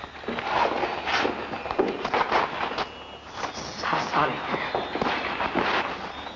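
Voices talking in a film's dialogue, with a few sharp clicks or knocks among the words.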